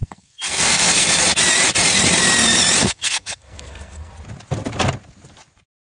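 Cordless drill with a hole saw cutting through the plastic of an IBC tank for about two and a half seconds, a loud grinding noise with a wavering whine, stopping abruptly. Lighter clicks and knocks of handling follow.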